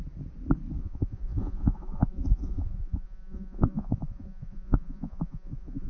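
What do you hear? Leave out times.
Muffled low rumble of water heard through an underwater camera housing, with many short, irregular clicks and taps scattered through it.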